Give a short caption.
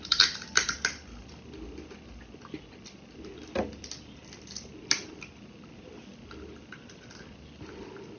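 Crab leg shell cracking and snapping as it is bitten and pulled apart, with soft wet chewing of the meat.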